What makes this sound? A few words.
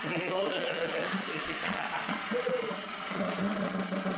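mixer motor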